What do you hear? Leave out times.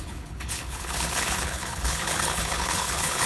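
Metal wire shopping cart rolling over cracked asphalt.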